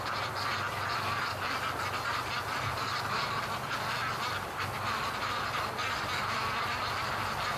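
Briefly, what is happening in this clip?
A large flock of white Pekin ducks quacking all together in a dense, unbroken chatter.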